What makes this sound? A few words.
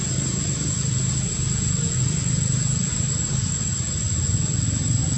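ambient noise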